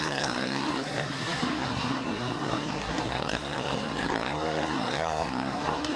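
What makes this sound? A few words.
quad engine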